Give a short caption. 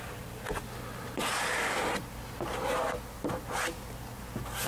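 A hand-held vinyl squeegee rubbed in short strokes over vinyl wrap film on a car door, pressing the stripe down.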